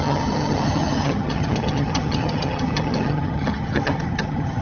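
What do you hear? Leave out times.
Denon DCM-500AE five-disc carousel CD changer opening its drawer: a quiet motor whirr with a run of small mechanical clicks and ticks from the loading mechanism.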